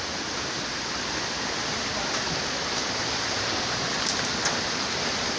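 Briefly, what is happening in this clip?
Steady rush of a river cascading over boulders, with a few brief clicks scattered through it.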